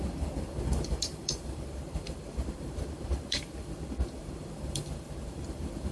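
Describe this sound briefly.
Small plastic USB card reader casing being handled and fitted back together by hand: about five faint, scattered plastic clicks.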